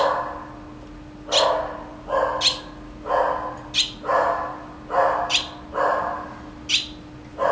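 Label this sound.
animal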